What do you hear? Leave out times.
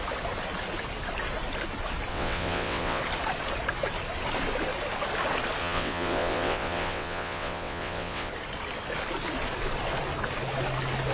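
Steady rush of floodwater, an unbroken watery noise.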